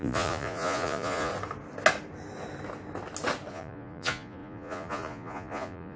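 Thin clear plastic blister tray being handled: a crinkling rustle for about a second and a half, then a series of sharp plastic clicks and taps, the loudest about a third of the way in.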